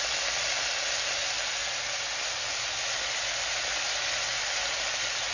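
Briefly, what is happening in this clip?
Steady sizzling of fresh spinach leaves frying in hot oil in a stainless steel pan, the moisture from the leaves spitting as they start to wilt.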